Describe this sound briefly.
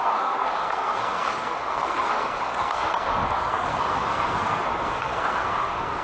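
Ice hockey play heard from on the ice.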